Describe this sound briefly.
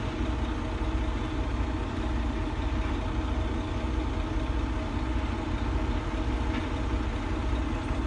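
A steady low mechanical drone with an even pulsing in the bass, like an idling engine, with a few faint ticks.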